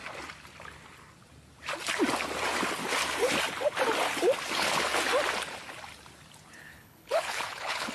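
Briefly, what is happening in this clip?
Shallow muddy water splashing and dripping as someone wades and gropes in it by hand, in three spells with two short lulls between.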